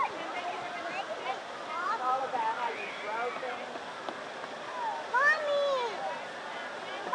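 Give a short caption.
Children's voices calling and chattering.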